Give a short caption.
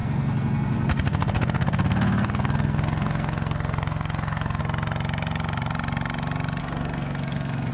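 Two-wheel walking tractor's (power tiller's) single-cylinder diesel engine running under load as its wheels churn through mud hauling a loaded trailer.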